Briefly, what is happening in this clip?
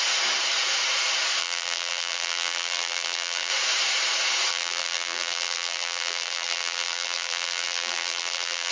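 Steam locomotive standing with steam hissing from it, a loud, unbroken hiss that holds at one level throughout.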